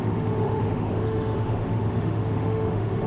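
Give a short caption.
New Holland tractor's engine running steadily under load, driving a front-mounted snowblower as it throws snow, heard from inside the cab: a continuous low drone with a steady higher whine over it.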